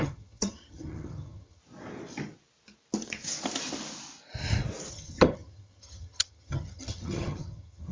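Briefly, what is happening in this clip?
Drawers of a chest of drawers being pulled open and pushed shut, with several sharp knocks and a few heavy thumps. Softer scraping and rustling fills the gaps between them.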